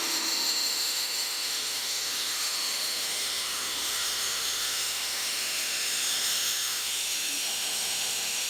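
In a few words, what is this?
angle grinder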